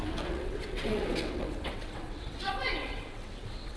Arset Ben Chebi, Marrakesch, Marokko - kids playing in echoing street
kids play soccer in a narrow street, with a flattering echo
(Sony D50, OKM2)
Marrakesh, Morocco, 28 February 2014